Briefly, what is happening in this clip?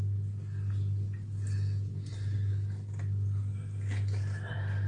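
Small clicks and scrapes of a knife and hands working a rabbit carcass on a marble counter.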